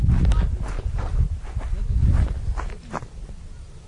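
Footsteps walking on a grassy slope, a series of soft irregular steps over a low rumble that fades toward the end.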